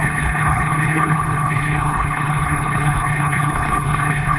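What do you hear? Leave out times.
IAME Leopard 125cc two-stroke kart engine running steadily under way, its pitch climbing slowly and evenly.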